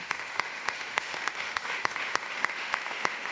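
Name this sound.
applause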